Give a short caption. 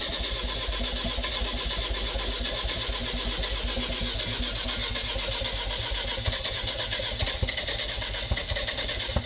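Mazda 13B twin-rotor turbo rotary engine catching and running on its first start, very loud and raw with no exhaust fitted past the downpipe, kept alive on the throttle.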